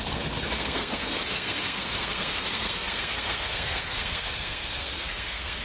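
Freight train's steel wheels rolling on the rails as the last cars go by and the train moves away, a steady hiss that eases slightly near the end.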